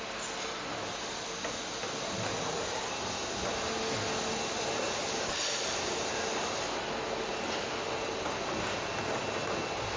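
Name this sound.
blow molding machine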